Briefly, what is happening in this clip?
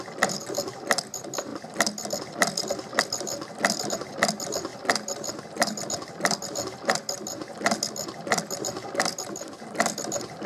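Vintage Frister & Rossmann sewing machine stitching through fabric after being stripped and cleaned: a quiet stretch with a few light clicks.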